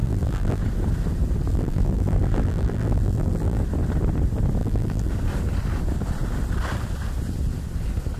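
Wind buffeting the camera microphone while skiing downhill: a loud, steady rumbling noise that eases slightly near the end.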